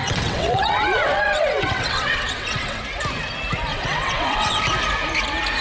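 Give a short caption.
Indoor volleyball play on a wooden gym floor: players' shoes squeaking, players calling out and the ball being struck.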